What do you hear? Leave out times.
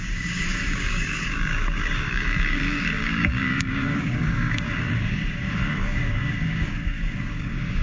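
2019 KTM SX-F 250 four-stroke single-cylinder motocross engine at race pace, revving up and down through the throttle and gears, with a few sharp knocks along the way.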